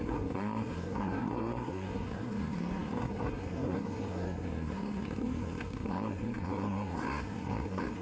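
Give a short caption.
Off-road quad (ATV) engine revving up and down as it is raced along a rough dirt trail.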